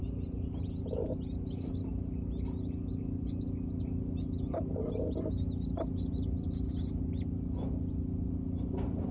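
Baby chicks peeping over and over in short high chirps, with a broody hen's soft low clucks now and then. A steady low hum runs underneath, and two sharp clicks about a second apart fall near the middle.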